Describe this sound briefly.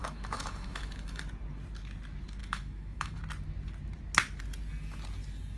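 Scattered clicks, taps and rubbing from a wooden toy train engine with metal axles being handled in the fingers, set down and pushed by hand along a tabletop.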